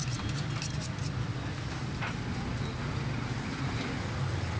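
Steady low rumble of road traffic, with a quick run of sharp clicks in the first second or so from knives working on a wooden chopping block.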